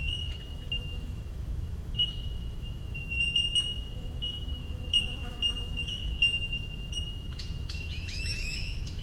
Blue Mountains National Park, NSW, Australia - Bellbirds in the blue mountains